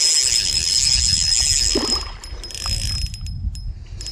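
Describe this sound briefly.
Shimano 1000-series spinning reel being cranked: a steady geared whir with a thin high whine, broken off by a few short pauses.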